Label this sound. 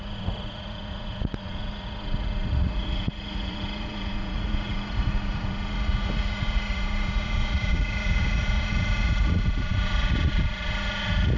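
hydraulic pump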